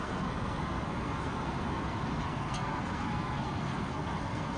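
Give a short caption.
Steady low roar of airflow and engine noise inside the cabin of a Boeing 777-300ER airliner in flight, with a few faint clicks.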